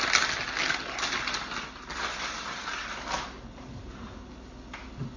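Plastic food bag crinkling as it is handled, dense and loudest over the first two seconds, with a last rustle about three and a half seconds in, then only a few faint knocks.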